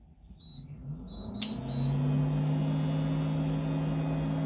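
Induction cooktop being switched on: a few short high beeps from its touch controls, then about one and a half seconds in its fan and coil hum start and run steadily under the pan.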